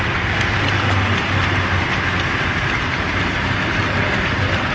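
Model freight train rolling along the layout track: a steady whir of wheels on rail and motor hum, with faint scattered clicks.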